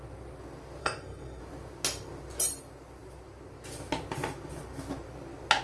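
About half a dozen sharp clinks and knocks of a spoon and bowls being handled on a kitchen counter as flour is tipped into a mixing bowl, then a jar is picked up, over a low steady hum.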